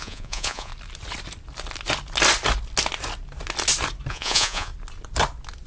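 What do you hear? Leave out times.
Thick white slime being pressed, pinched and stretched by fingers, giving an irregular run of sticky clicks and crackles.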